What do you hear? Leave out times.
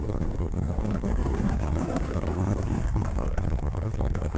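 Loud, steady rumbling noise of a vehicle moving through a tunnel, heaviest in the low end.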